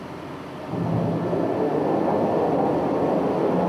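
Steady running noise of farm machinery, a tractor-driven diet feeder mixer, fading in about a second in.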